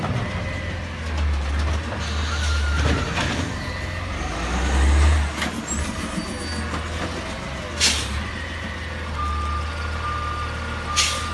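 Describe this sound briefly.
Autocar ACX garbage truck with a McNeilus ZR automated side-loader arm working: the engine runs and rises and falls as the hydraulic arm sets a cart down and retracts, with knocks and clanks.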